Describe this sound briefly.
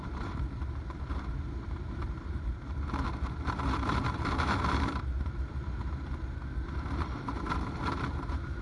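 Kawasaki KLR 650's single-cylinder engine running at a steady cruise on pavement, under a rushing wind noise.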